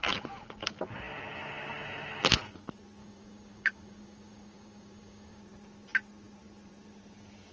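Clicks from the steering-wheel scroll control, then the Huawei Stelato S9's electric steering-column adjustment motor whirring for about a second and a half and stopping with a sharp click. Later come two short beeps from the touchscreen as it is tapped, over a low steady hum.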